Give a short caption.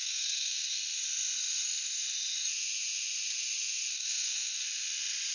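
Steel katana blade being ground on a belt grinder.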